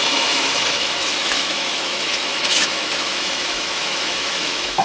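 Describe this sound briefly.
Dried corn husks rustling as they are tucked by hand over tamales in an aluminium steamer pot.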